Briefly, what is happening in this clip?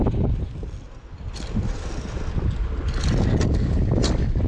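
Wind rumbling on the camera's microphone, with irregular footsteps and knocks on the walkway steps beside a roller coaster's lift hill.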